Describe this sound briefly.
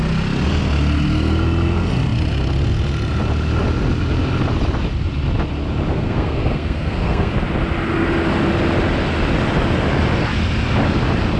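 Motorcycle riding at road speed, about 50 to 65 km/h: the engine running steadily under wind rushing over the microphone.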